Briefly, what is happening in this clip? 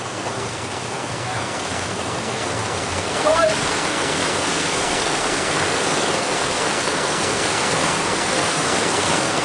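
Steady rush of a small waterfall cascading over rock into a pool.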